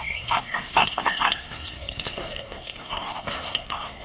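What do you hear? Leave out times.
A small knife peeling and cutting raw taro corms by hand.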